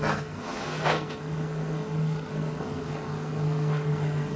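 Steady low electrical hum, with a couple of faint soft knocks in the first second or so.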